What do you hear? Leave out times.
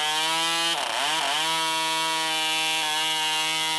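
Soviet MK-12b 2.5 cc model diesel engine running at high speed, driving a propeller.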